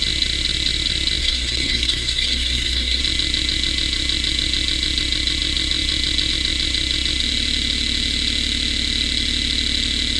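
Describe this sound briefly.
Quantum ProDrive LPS 105S hard drive running a seek test: a steady high spindle whine over rapid, continuous head-seek ticking from the actuator.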